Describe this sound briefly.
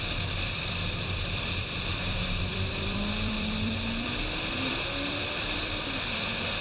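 Ferrari 458 Spider's naturally aspirated 4.5-litre V8 engine pulling up a hill road, its revs rising and falling several times.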